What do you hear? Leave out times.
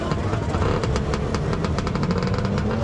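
Motor scooter engines running.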